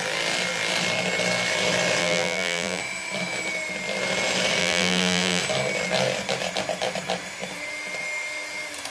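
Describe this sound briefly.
Electric hand mixer running at a steady speed, its beaters churning a thick chocolate icing mix in a bowl, with a motor whine.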